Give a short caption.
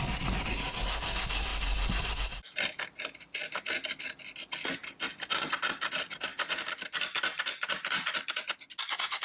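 A stiff brush scrubbing rust and loose paint off a tinplate toy submarine hull.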